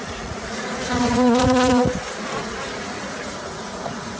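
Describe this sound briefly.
Honeybees buzzing in an opened top-bar hive.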